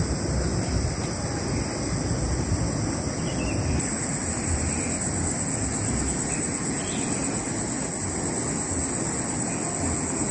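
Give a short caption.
Steady, high-pitched drone of forest insects.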